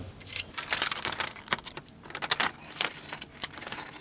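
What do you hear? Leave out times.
Hand file rasping on cast gold.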